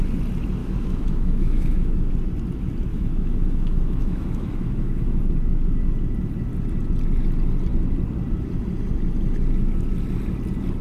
Quillebeuf-sur-Seine, France - Boat on the Seine river
A big boat transporting gas is passing by on the Seine river.